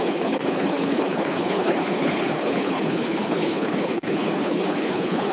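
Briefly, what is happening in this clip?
Regional train running into the station alongside the platform.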